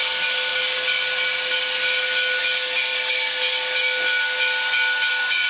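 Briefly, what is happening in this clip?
Steam locomotive (former Canadian National 2-8-2 Mikado No. 3254) blowing off steam: a loud, steady hiss with a ringing whistle-like tone in it that holds unbroken the whole time, as from a lifted safety valve.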